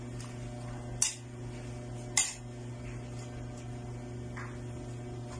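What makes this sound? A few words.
cooking utensil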